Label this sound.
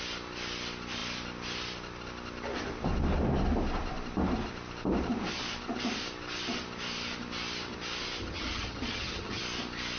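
spray can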